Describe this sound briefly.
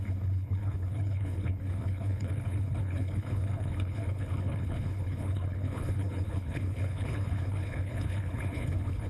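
Steady, loud low rumble of riding wind and road vibration picked up by a GoPro Hero 2 mounted on a bicycle seat post, muffled through its waterproof housing, as the bike rolls along wet pavement.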